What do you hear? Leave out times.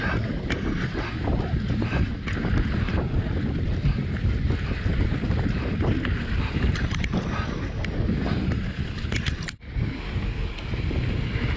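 Mountain bike ridden fast down a dirt trail: steady wind rush buffeting the camera microphone over tyre noise, with scattered clicks and rattles from the bike.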